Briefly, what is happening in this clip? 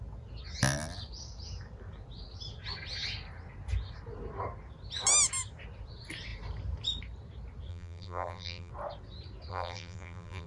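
Wild birds chirping and calling on and off.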